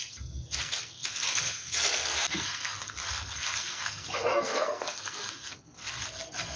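Thin tissue paper rustling and crinkling as it is cut with scissors and crumpled by hand, with a short thin whine near the end.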